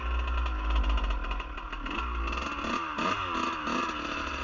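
Dirt bike engine running at low speed under the rider, with a few quick throttle blips that make its pitch rise and fall between about two and four seconds in.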